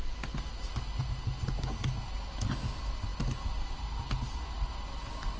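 Typing on a computer keyboard: irregular key clicks, a dozen or so, over a low steady hum.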